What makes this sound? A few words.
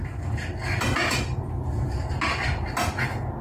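knife chopping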